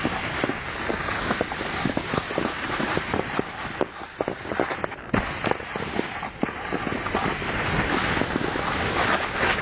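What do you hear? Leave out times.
Footsteps crunching through a thin layer of snow on rough grass while walking with the camera, with a constant rushing noise underneath.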